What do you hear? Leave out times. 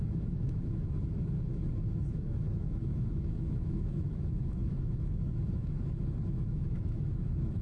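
Airliner's jet engines at takeoff thrust together with the rumble of the takeoff roll, heard from inside the passenger cabin: a loud, steady, deep roar with a faint steady hum on top.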